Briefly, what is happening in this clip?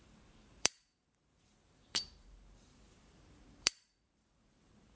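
S. T. Dupont Ligne 1 gas lighter's hinged lid being flicked open and snapped shut.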